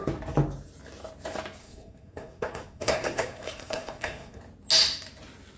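Small plastic clicks and knocks as parts of a Lacidoll cordless vacuum cleaner are handled and fitted together, with one sharper, louder click about five seconds in.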